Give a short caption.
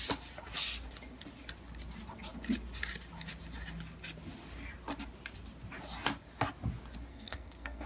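A sheet of white paper being folded and creased by hand on a tabletop: scattered crisp rustles and sharp crackles as the folds are pressed flat.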